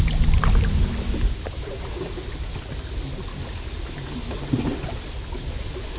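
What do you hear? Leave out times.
Outdoor waterside ambience with wind rumbling on the microphone.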